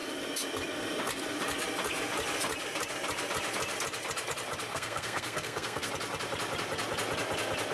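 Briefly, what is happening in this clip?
Lanz Bulldog single-cylinder two-stroke hot-bulb engine running at idle with a rapid, even pulsing beat.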